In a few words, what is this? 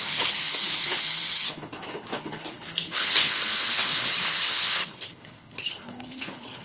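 air ratchet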